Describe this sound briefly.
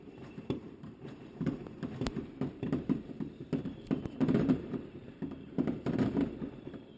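Many fireworks going off at once: an irregular, continuous jumble of bangs and crackle, with sharper single reports standing out.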